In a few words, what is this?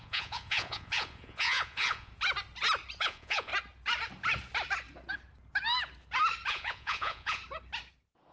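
dhole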